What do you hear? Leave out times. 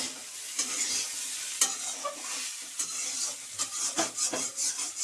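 A flat steel spatula scraping and stirring fried potato strips in a steel wok, in scattered scrapes and clicks.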